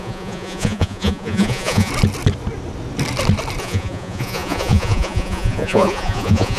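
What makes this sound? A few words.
knocks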